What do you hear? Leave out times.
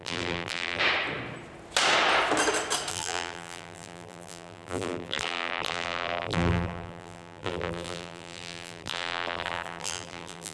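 Steel Clip-Lok clips being snapped shut over the edges of a plywood box's panels: about a dozen sharp knocks and clacks at irregular intervals, some in quick pairs, each ringing on briefly afterwards.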